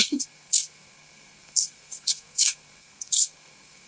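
Knitting needles clicking faintly as stitches are worked: about half a dozen soft, irregular clicks.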